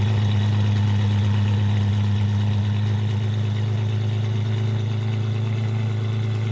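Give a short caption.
Apollo Intensa Emozione's 6.3-litre naturally aspirated V12 idling steadily after start-up.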